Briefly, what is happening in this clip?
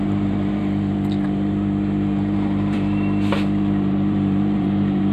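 Hot-air rework station blowing a steady hum as it heats a capacitor on a laptop motherboard to desolder it. The capacitor is suspected of being shorted.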